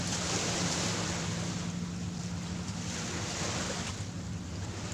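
Waves washing on a beach with wind buffeting the microphone, the surf rising and falling, over a low steady hum.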